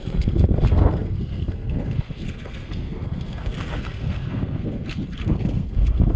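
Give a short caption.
Wind buffeting the microphone over water lapping and sloshing on a shallow reef, with splashing from a hooked fish thrashing at the surface.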